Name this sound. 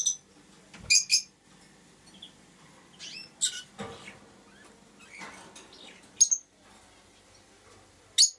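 parrot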